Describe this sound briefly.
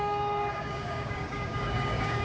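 Car horns honking over people shouting.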